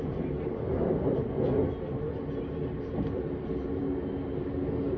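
Vienna S-Bahn electric train running along the line: a steady rumble of wheels on rails with a steady hum from its electric drive.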